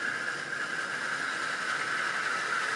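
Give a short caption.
Vintage OO-gauge model trains running on sectional track.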